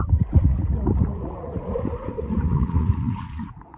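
Water sloshing and gurgling around a phone held half underwater at the surface of a swimming hole, muffled, with irregular knocks. It starts abruptly and eases off near the end.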